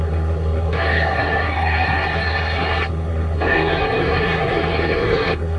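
Low steady drone of the IVECO truck's diesel engine heard inside the cab, with two long horn blasts of about two seconds each, one about a second in and one just after three and a half seconds, the second on a slightly different chord.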